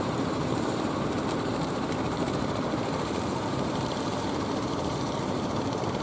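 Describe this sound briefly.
Wooden fishing boat engines running steadily, mixed with the wash of waves against the hulls: a continuous rumble with no breaks.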